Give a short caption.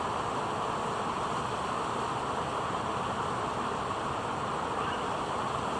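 A steady, even rushing noise of flowing water, unchanging throughout.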